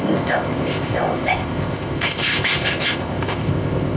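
Clinks and scrapes of metal measuring spoons against a plastic cup as slime activator is added and stirred in, with a cluster of quick clicks from about two seconds in.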